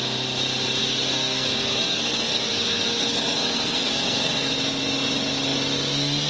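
Suzuki RG500 Gamma's two-stroke square-four engine running on a dynamometer, holding steady revs, then rising gradually in pitch from about five and a half seconds in as the revs climb. A steady high whine runs underneath.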